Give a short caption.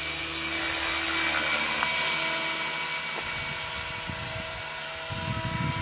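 Gaui Hurricane electric RC helicopter.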